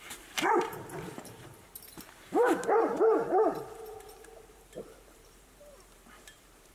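A dog yelping once about half a second in, then giving four quick yips in a row around two and a half seconds in.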